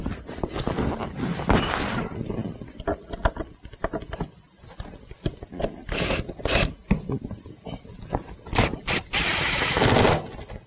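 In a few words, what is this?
impact driver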